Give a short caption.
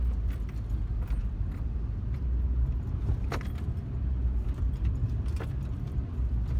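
Vehicle creeping over a rough dirt forest track, heard from inside the cabin: a steady low engine and road rumble with scattered rattles and jingles as it jolts over the bumps.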